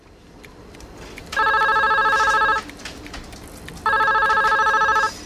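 Telephone ringing: two trilling rings, each just over a second long, the first about one and a half seconds in and the second about two and a half seconds later.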